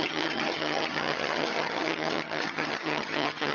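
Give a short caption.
Stadium crowd of football fans applauding, a dense steady patter of many hand claps with voices mixed in.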